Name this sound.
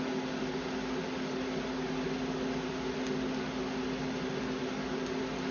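TIG welder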